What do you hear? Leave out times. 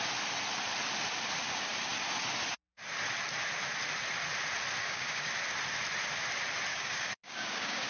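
Steady rainfall hissing on leaves and ground.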